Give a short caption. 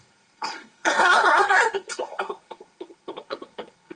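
A girl coughing and spluttering.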